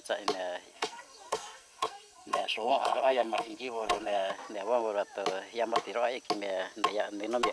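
Steady rhythmic striking, about two sharp knocks a second, from someone chopping or pounding at work on the ground, under a man speaking.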